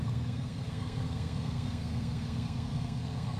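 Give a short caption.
2015 Dodge Challenger R/T Shaker's 5.7-litre HEMI V8 idling steadily, running smoothly on its first start after new coils and a new throttle body were fitted.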